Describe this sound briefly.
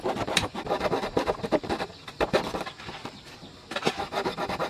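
Wood being worked by hand: sharp clicks and taps throughout.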